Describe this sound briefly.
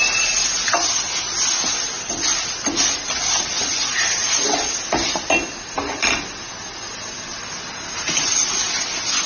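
Vermicelli sizzling as it toasts in oil in a stainless steel pot, a steady high hiss, with scattered clinks and scrapes of a spoon stirring against the pot.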